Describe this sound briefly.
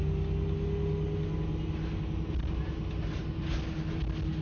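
Alexander ALX400-bodied Dennis Trident double-decker bus heard from the upper deck in motion: its diesel engine running steadily.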